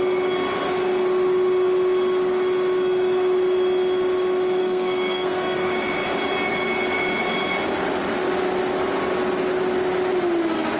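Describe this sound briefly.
Selexx CNC router spindle running and cutting through MDF board: a steady whine over a broad rushing noise.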